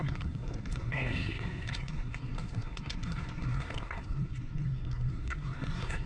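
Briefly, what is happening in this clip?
Close-up eating sounds as buffalo leg meat and marrow are eaten by hand: wet chewing, slurping and lip-smacking clicks.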